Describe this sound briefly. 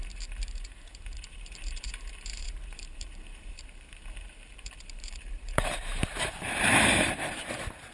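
Mountain bike riding fast down a dirt and gravel track, heard from a bike-mounted action camera: wind buffeting the microphone, with the rattle and crunch of the tyres and bike over the rough ground.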